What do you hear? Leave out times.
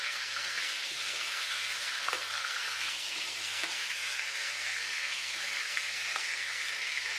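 Meatballs frying in shallow oil in a frying pan: a steady sizzling hiss, with a few faint clicks of a spoon in the pan as they are lifted out.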